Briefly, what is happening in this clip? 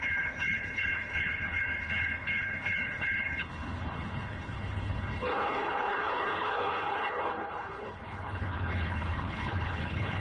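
Diesel locomotive's Nathan P5 air horn sounding for the grade crossing.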